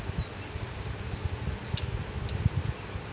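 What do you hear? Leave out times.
Steady high-pitched chorus of insects such as crickets, an unbroken trill throughout, with a few faint short chirps.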